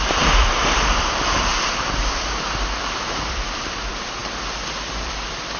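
Snowshoes and a dog-pulled plastic toboggan sliding over snow: a steady hiss that slowly fades as they move off.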